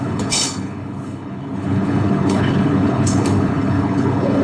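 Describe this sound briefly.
Metal spatula scraping and knocking against a metal kadai while whole cumin and a dried red chilli are stirred in hot mustard oil: about a dozen sharp, irregular clacks over a steady background hiss.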